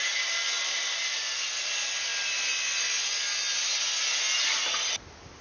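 A power tool running steadily on wood, a loud even whine and hiss. It gets louder just after the start and cuts off abruptly about four and a half seconds in.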